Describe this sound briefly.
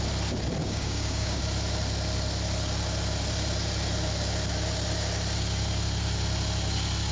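Steady machinery noise with a strong low hum and no break.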